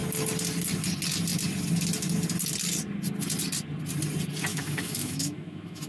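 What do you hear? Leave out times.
A run of quick, light clicks and ticks over a steady low hum.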